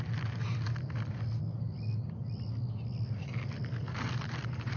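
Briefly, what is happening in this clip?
Crinkling of a crisp packet as chips are taken from it, over a steady low rumble.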